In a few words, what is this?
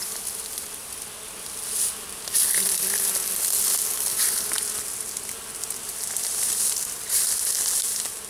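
bee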